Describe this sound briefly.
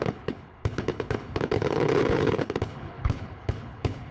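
Daytime fireworks bursting overhead.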